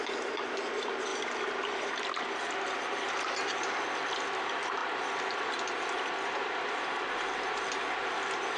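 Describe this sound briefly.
Plastic spatula stirring hot borax solution in a stainless steel saucepan, scraping and clicking against the pan over a steady hiss.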